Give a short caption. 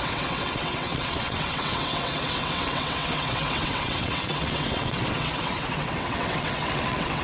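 Homemade vertical bandsaw mill running and ripping a slab of hard johar wood: a steady machine drone under the hiss of the band blade cutting through the timber.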